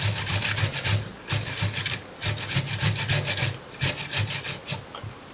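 Tomato being grated on a metal box grater into a glass bowl: repeated rasping strokes, about three a second, each with a light low knock, stopping shortly before the end.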